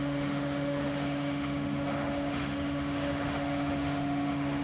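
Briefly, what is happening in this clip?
Vac-Tron vacuum excavator running steadily, its hose sucking water and mud out of a catch basin. The sound is a loud, constant mechanical hum under an even rushing suction noise.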